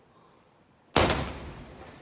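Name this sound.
fireworks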